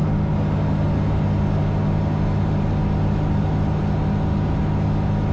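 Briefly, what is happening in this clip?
Single-engine light aircraft's piston engine and propeller droning steadily in cruise, heard from inside the cockpit with the rush of air around the canopy.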